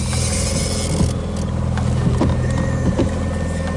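Mercury outboard motor running steadily at trolling speed, a low even drone. Several sharp knocks sound over it, the loudest near the start and about a second in, with a brief rush of hiss in the first second.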